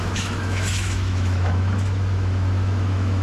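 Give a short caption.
A heavy vehicle engine running steadily with a deep drone, over irregular surges of rattling and rushing noise.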